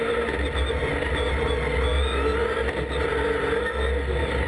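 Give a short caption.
Dacia Duster No Limit race car's engine heard from inside the cabin, its pitch rising and falling over and over as the driver accelerates and lifts, over a deep rumble.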